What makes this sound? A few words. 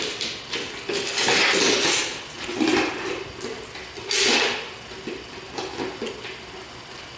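plastic jar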